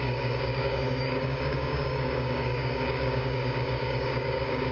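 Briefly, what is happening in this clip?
MikroKopter L4-ME multicopter's electric motors and propellers, heard from the camera on board: a loud, steady buzz whose pitch wavers only slightly.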